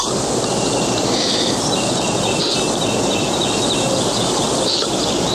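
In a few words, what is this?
ambience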